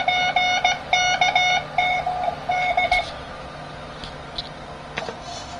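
Morse code (CW) signal from the Oak Hills Research OHR 100A receiver on 40 metres: a steady beep tone keyed on and off in dots and dashes. It stops about three seconds in, leaving faint receiver hiss, with a couple of soft clicks near the end.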